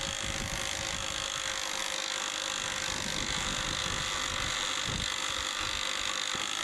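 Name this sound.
electric winch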